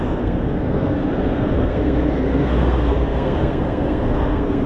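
Steady wind rush and road noise from riding a Super Soco CUx electric scooter at about 30 km/h in street traffic.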